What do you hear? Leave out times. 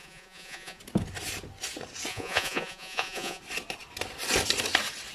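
Paper rustling and crinkling as a folded paper quick-start leaflet is unfolded and its pages are flipped.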